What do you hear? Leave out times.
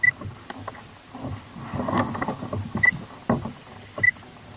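Irregular bursts of knocking, rustling and splashing as a large corvina, about 10 kg, is handled aboard a kayak.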